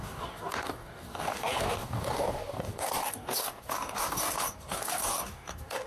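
Tools and materials being handled on a work surface: irregular clatter, knocks and rustling, with a few sharp clinks.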